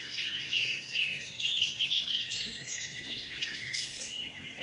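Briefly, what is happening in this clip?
A chorus of many birds chirping and singing at once: dense, overlapping high chirps and trills, dipping a little in places.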